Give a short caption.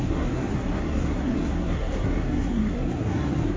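Fendt tractor's diesel engine running at a steady speed under way on the road, heard from inside the cab as an even, low drone.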